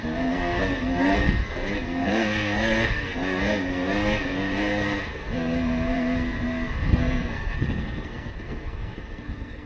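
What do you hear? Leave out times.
Dirt bike engine revving hard and falling back over and over as it is ridden around a motocross track, pitch climbing on each run and dropping off into the turns.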